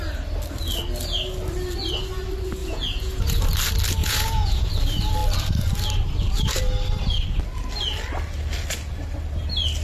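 Crisp snaps and rustling of spinach stems being cut against an upright boti blade, the sharpest about four and six and a half seconds in. Over it, a bird repeats short falling chirps and chickens cluck.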